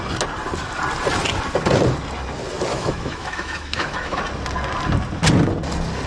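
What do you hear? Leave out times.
Plate compactor being dragged across a gravel and asphalt driveway with its engine off: its steel base plate scrapes and rattles unevenly over the ground.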